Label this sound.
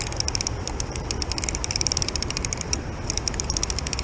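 fishing reel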